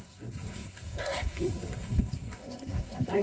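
Dogs growling and whining, with people's voices in the background.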